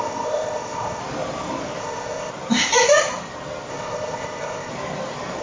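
A woman's short laugh about two and a half seconds in, rising in pitch, over faint steady room noise.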